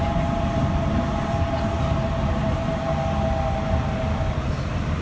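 Yurikamome 7500 series rubber-tyred automated guideway train running, heard from inside the car: a steady low rumble with a steady whine over it that fades out about four and a half seconds in.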